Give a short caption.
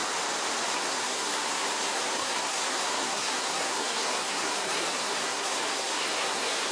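The Urubamba River in flood: swollen, muddy rapids rushing over boulders, making a loud, steady noise.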